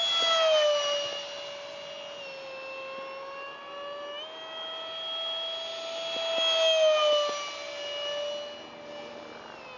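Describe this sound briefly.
Detrum 70 mm electric ducted fan of a foam-board RC jet whining in flight.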